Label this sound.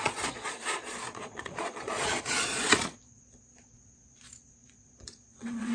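plastic packaging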